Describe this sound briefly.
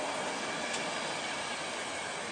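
Locomotive-hauled passenger coaches rolling past on the rails, a steady noise of wheels on track with a steady wheel whine and an occasional click over a rail joint.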